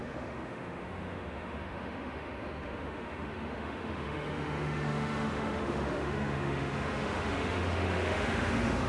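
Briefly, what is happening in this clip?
Steady road-traffic rumble with a vehicle passing close.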